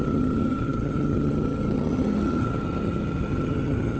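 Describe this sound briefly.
Triumph Scrambler 1200 XE's parallel-twin engine running under load, its pitch rising and falling as the throttle is worked.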